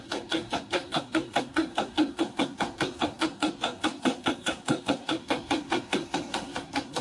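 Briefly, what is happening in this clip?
Hydraulic rock breaker on a Hyundai excavator hammering into rock.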